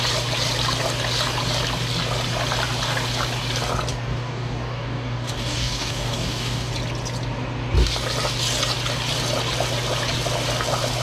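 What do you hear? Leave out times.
Kitchen faucet running into a rice cooker pot as rice is swirled and rinsed by hand, the cloudy rinse water splashing out into a stainless steel sink.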